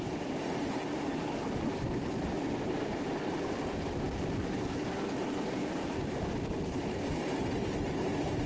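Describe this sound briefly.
Steam-hauled train under way, heard from on board: steady running noise and wheel clatter.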